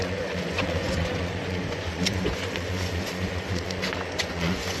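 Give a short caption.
Hornets buzzing around their ground-level paper nest, a steady low drone, with a few soft clicks scattered through it.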